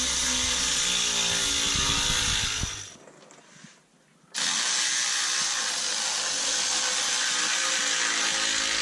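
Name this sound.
cordless ratchet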